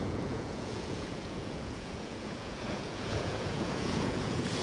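Ocean surf breaking and washing over jetty rocks, a steady rushing wash that swells about three seconds in.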